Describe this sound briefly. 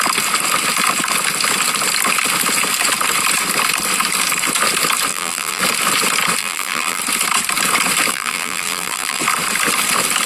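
Logs burning in a fireplace, crackling with a constant run of small snaps and now and then a louder pop.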